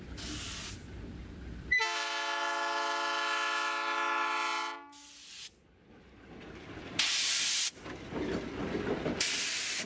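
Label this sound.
freight train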